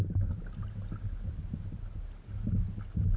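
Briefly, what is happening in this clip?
Water lapping and splashing against a kayak hull, with scattered sharp knocks and clicks on the boat.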